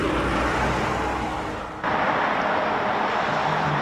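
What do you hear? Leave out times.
Steady outdoor road-traffic noise, a continuous rushing hiss of vehicles with a faint engine hum underneath.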